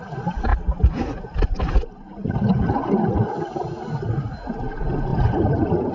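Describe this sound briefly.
Underwater gurgling and bubbling from scuba divers' regulator exhaust bubbles, heard through the camera housing as a dense, churning water noise.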